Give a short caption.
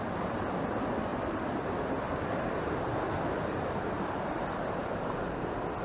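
Rushing alpine mountain stream, a steady roar of white water tumbling over rocks.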